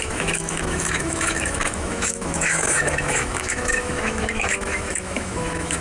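Close-miked mukbang eating sounds: a man chewing and smacking on mutton curry and rice eaten with his hand, with wet squishing and small clicks as his fingers work the rice and meat. The loudest bite-and-chew comes a little after two and a half seconds in.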